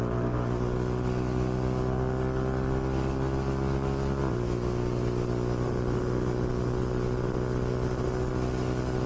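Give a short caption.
Yamaha R15 V4's 155 cc single-cylinder engine running through an aftermarket R1M-style slip-on exhaust under acceleration at highway speed.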